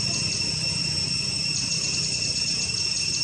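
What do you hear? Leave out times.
Insects chirring: a steady high drone.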